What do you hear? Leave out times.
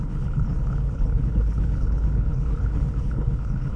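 Boat motor running steadily, a low even rumble with a constant high whine over it.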